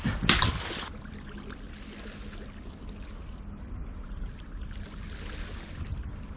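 Water sloshing and lapping along the shore, with a brief louder rush of noise about half a second in and a faint steady hum under it.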